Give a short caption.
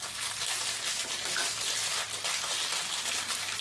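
Aluminium foil crinkling as it is unwrapped by hand from a small blind-box toy figure: a dense, continuous crackle.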